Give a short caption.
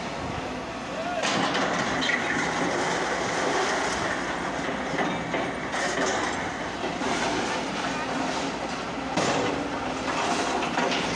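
Long-reach Sumitomo demolition excavators tearing into a concrete building: diesel engines running steadily, with repeated crunching and clattering of broken concrete and rebar and falling debris throughout.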